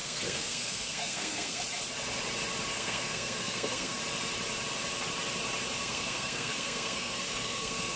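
Air compressor running steadily: a constant hiss with a faint steady hum.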